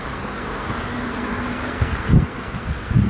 Soundscapes > Urban
Heavy Rain near a Main Road
sudden rain recorded on a grocery parking lot near a main road
Rain, Storm, Weather, Wind